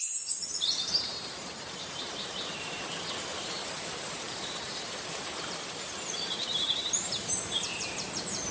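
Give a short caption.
Steady rain with many birds chirping and trilling over it in scattered bursts.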